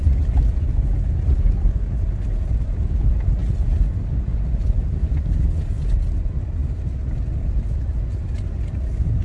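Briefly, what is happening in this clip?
Car cabin noise while climbing a mountain road: a steady low rumble of engine and tyres, with occasional light clicks and knocks.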